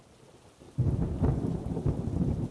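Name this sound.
thunderstorm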